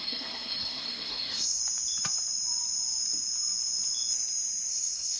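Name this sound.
insects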